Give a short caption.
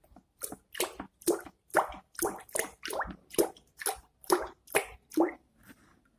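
Acid slurry (LABSA) pouring from a plastic can into a bucket of water.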